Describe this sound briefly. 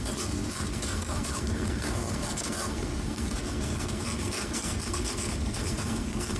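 A pencil sketching lightly on textured drawing paper: faint, irregular scratching strokes as the graphite moves across the sheet.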